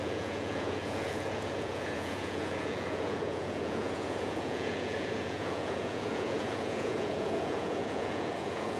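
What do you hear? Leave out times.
Freight train passing close by.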